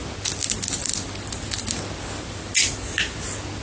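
Fingernails tapping and clicking on small plastic light-up toys. A quick flurry of soft taps fills the first two seconds, then one sharper click comes a little before the three-second mark, followed by a fainter one.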